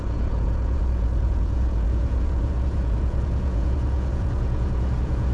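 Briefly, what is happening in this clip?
A car driving on an interstate highway: steady engine and tyre road noise.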